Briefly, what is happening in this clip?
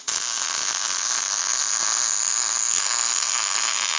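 Electric welding arc running a bead along a steel square-tube joint.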